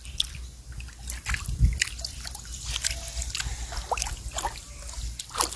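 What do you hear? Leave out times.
A toddler's feet splashing and sloshing irregularly in shallow river water over a low steady rumble.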